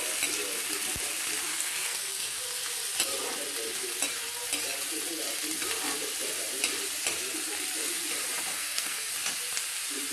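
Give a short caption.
Chopped vegetables sizzling in hot oil in a kadhai while a metal spatula stirs them, with irregular sharp clicks as the spatula knocks and scrapes against the pan.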